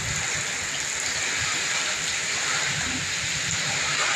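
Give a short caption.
Steady heavy rain falling, with strong wind gusting in low, irregular buffets on the microphone.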